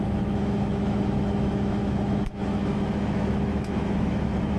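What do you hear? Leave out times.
The diesel engine of a 1500 kVA Perkins generator set, running loud and steady.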